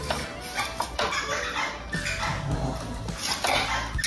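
Knife slicing a fillet free along a fish's backbone near the tail, with a few short sharp knocks, the loudest about three and a half seconds in.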